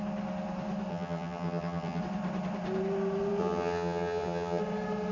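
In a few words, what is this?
drone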